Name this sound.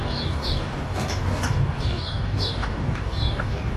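pouring water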